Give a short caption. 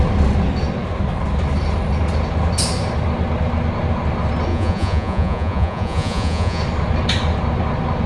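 City bus running, heard from inside the passenger cabin.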